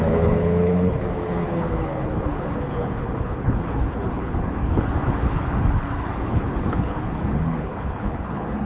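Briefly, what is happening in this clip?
Rotax two-stroke kart engine idling while the kart sits stationary.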